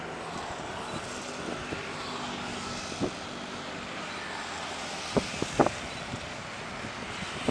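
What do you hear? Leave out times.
Boeing 787-9 Dreamliner's jet engines heard from outside the airfield on final approach and landing.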